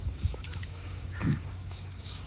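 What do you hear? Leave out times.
Steady high-pitched chorus of crickets, with a low rumble underneath and a few faint clicks.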